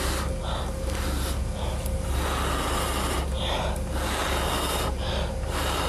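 Mouth blowing hard onto wet acrylic paint in a Dutch pour, a run of strong blows of breath about one a second, to push the paint out and spread it across the canvas.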